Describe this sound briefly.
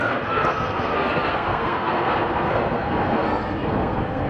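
A formation of Blue Impulse Kawasaki T-4 jet trainers flying over.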